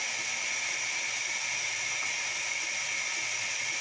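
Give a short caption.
Large vertical band saw ripping a log lengthwise as it is fed through the blade: a loud, steady high-pitched whine over a hiss that holds without a break.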